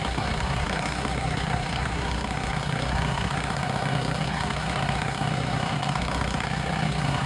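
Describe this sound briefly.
Ruggedmade 22-ton log splitter's small gasoline engine idling steadily.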